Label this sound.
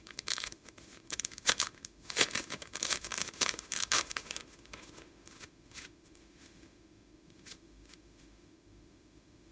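plastic film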